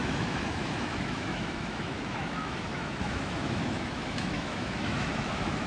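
Steady rushing noise of sea surf, with wind buffeting the microphone.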